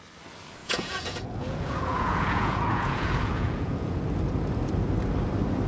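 Car driving at speed: engine and tyre rumble that starts abruptly a little over half a second in, with a rush of tyre noise in the middle, and cuts off suddenly at the end.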